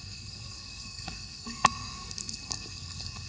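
Steady high-pitched insect chorus, with a few light clicks and one sharp click about one and a half seconds in.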